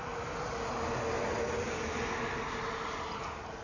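A vehicle passing by, its noise swelling over the first two seconds and fading away, over a steady low hum; a short tap near the end.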